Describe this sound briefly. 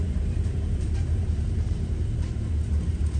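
Bus in motion.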